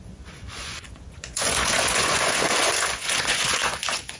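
Crinkling and rustling of craft supplies being rummaged through to fetch a ribbon. The crinkling starts about one and a half seconds in, lasts about two seconds, then tails off into a few soft rustles.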